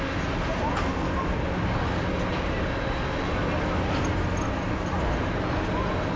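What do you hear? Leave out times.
Outdoor carnival ambience: wind buffeting the microphone with a heavy low rumble, background voices of people nearby, and a faint steady mechanical hum under it.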